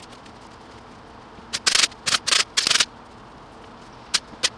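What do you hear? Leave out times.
Staple gun firing sharp shots, singly and in quick runs, driving staples through fabric into the wooden frame of an acoustic panel.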